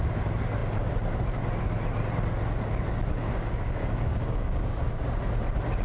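Yamaha MT-07's parallel-twin engine running at a steady cruise, mixed with steady wind rush over the moving motorcycle.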